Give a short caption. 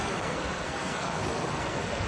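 Small waves breaking and washing up a sandy beach.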